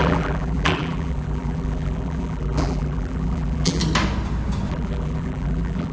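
Scattered knocks and clinks of hand tools and faucet parts against the sink as a commercial kitchen faucet is fitted and its nuts tightened, about six in all with the loudest right at the start. A steady low hum runs underneath.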